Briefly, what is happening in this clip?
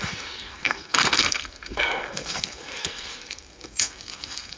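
Dry twigs snapping with three sharp cracks, between bouts of crinkling and rustling as tinder and sticks are packed into a small fire lay.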